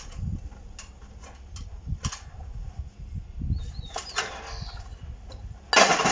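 Scattered metallic clicks and a short creak as a Stilson pipe wrench, levered with a pipe, cold-twists a steel bar clamped in a bench vise. About five and a half seconds in comes a louder, brief metallic clatter at the vise.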